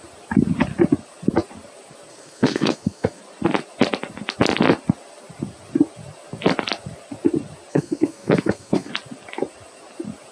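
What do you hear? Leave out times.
Baby macaque suckling at its mother's nipple: irregular wet sucking and smacking clicks, coming in short clusters with pauses between.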